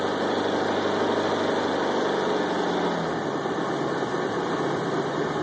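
Mercruiser 888 marine Ford 5.0 V8, newly converted to Ford EEC-IV fuel injection, running steadily on its first start-up, its note shifting slightly about halfway through.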